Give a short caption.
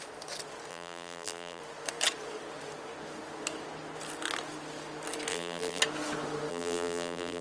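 Fillet knife cutting through a wahoo fillet on a cleaning table: scattered short scrapes and clicks of the blade and the fish's skin against the board.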